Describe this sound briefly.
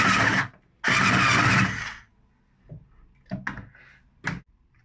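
Handheld cordless electric screwdriver running in a series of bursts.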